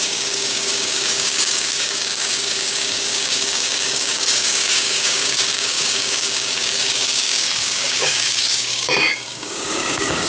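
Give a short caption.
A few clinks of stainless pots and pans.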